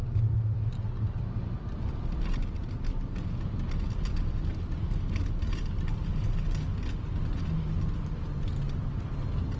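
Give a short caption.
City street traffic heard from a moving bicycle, with a heavy, uneven low rumble of wind on the microphone.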